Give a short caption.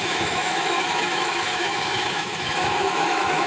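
Lathe gouge cutting into a large jackfruit-wood blank spinning on a wood lathe: a continuous rough shaving noise.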